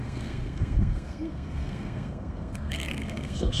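Low, uneven rumble of wind on the microphone over open water, with a single thump about a second in. A voice calls out at the very end.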